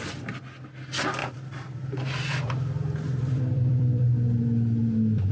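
Stiff paper pages of a spiral-bound album and a large poster being handled and flipped, in a few short rustles. A steady low hum swells up through the middle, is the loudest sound, and cuts off suddenly near the end.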